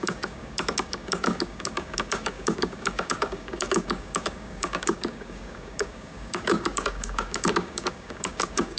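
Typing on a Nuphy Air 75 low-profile mechanical keyboard with clicky Gateron Blue switches: quick runs of sharp key clicks, with a short pause a little past the middle.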